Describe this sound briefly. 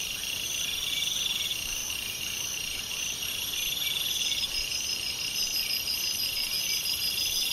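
Night chorus of calling insects and frogs.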